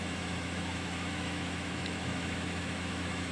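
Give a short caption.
Komatsu PC210LC crawler excavator's diesel engine running at a steady speed, with no revving.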